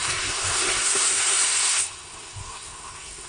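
Water running from a tap to fill a drinking glass: loud for about two seconds, then quieter as it runs on until near the end.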